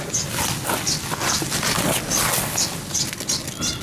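Hands squeezing and rubbing soaked charcoal blocks in foamy water in a plastic bucket, giving irregular wet squelches and sloshes, several a second.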